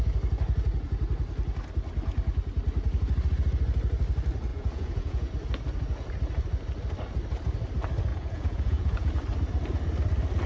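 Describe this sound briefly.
Motorcycle engine running as it rides along a rough stony dirt track.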